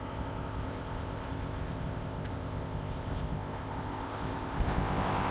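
Street traffic: a steady low rumble of vehicles, with a vehicle passing closer and louder near the end.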